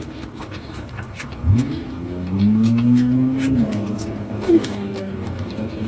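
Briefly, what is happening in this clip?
A woman chewing food.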